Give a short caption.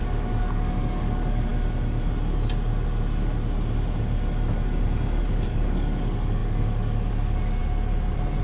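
Tow truck's engine idling steadily, with a few short light metallic clicks over it.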